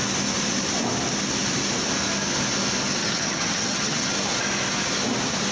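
Single facer corrugator running steadily while it feeds out single-faced corrugated board. The noise is constant, a low hum under a strong high hiss, with no change in level.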